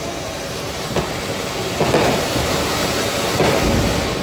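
A lit firework hissing steadily as it burns, with three sharp firecracker cracks, the loudest about halfway through.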